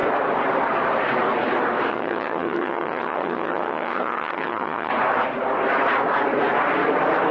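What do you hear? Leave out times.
De Havilland Sea Vixen's twin Rolls-Royce Avon turbojets, a loud steady jet noise as the aircraft flies its display.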